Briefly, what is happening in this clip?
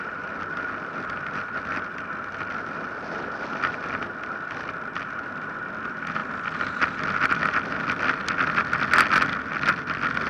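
Wind rushing over an action camera's microphone on a downhill bicycle ride, with tyre noise and crackling rattles from the rough asphalt.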